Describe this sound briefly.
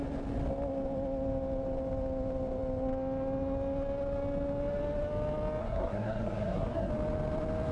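A 2019 Yamaha R6's 599 cc inline-four engine running through an Austin Racing aftermarket exhaust while riding at a steady speed. The engine note climbs and dips slightly several times as the throttle is eased on and off, over steady wind rush.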